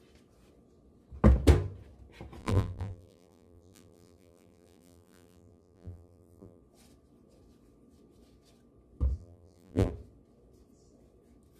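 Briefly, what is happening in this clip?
Bananas being peeled by gloved hands and put into a large white mixing bowl: scattered dull knocks and thumps against the bowl.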